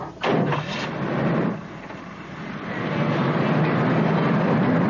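A sharp knock about half a second in, then a car engine running, growing louder from about two seconds in and then holding steady.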